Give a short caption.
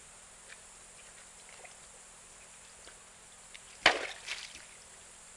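A bull moose moving at the edge of a muddy wallow: faint clicks and rustles over steady camera-trap hiss.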